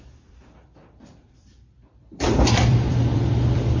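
A clothes dryer starting up on its no-heat fluff setting: after a couple of quiet seconds it comes on suddenly, and its motor and blower run steadily with a low hum.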